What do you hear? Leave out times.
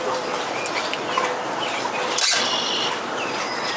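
Backyard chickens and small birds giving faint scattered chirps and calls.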